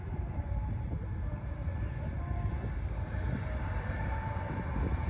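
Airbus A350 airliner's twin Rolls-Royce Trent XWB turbofans at takeoff power as it rolls down the runway: a loud, deep engine roar with a faint whine that rises slightly, growing louder toward the end.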